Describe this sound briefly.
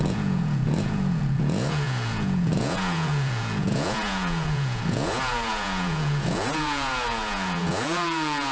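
Suzuki RG250 Walter Wolf two-stroke twin. It is first ridden, its revs rising and falling.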